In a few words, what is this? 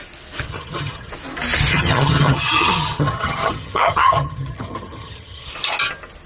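dog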